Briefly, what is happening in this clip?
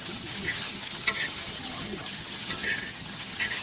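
Sundae and vegetable stir-fry sizzling in a hot pan while it is stirred.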